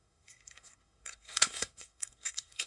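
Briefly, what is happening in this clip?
Mascara tube and its cardboard carton being handled: a few faint clicks.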